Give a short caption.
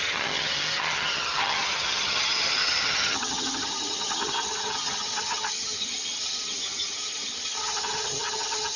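Electric angle grinder with an abrasive disc grinding the steel chassis frame of a Mitsubishi Pajero to take off corrosion: a steady, loud grinding whine.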